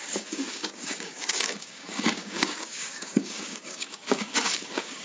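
Cardboard box being opened by hand: the flaps scrape and rustle against the polystyrene packing, with irregular knocks and taps.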